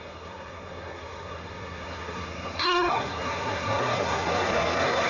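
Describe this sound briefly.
A diesel-hauled grain train approaches, its locomotive engines and wheels running with a rumble that grows steadily louder.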